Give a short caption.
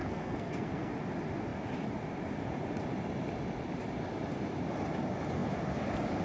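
Small ocean waves breaking and washing up a sandy beach: a steady low rush of surf.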